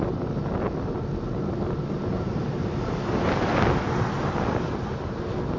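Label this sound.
wind noise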